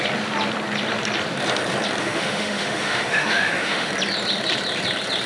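Steady road and wind noise of a bicycle being ridden, with a faint hum low down for the first couple of seconds and a scatter of short high chirps.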